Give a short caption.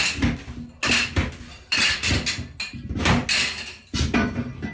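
Honey Badger HB56 demolition fork striking and prying ceramic wall tile.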